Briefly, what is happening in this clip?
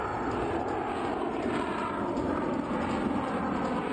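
F-16 fighter jet's engine in display flight: a loud, steady jet roar.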